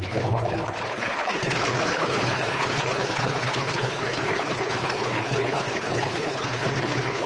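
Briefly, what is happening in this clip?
Toilet flushing.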